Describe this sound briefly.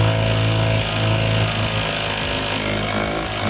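Cordless impact driver with a half-inch socket hammering a lag bolt through the TV mount bracket into a wall stud.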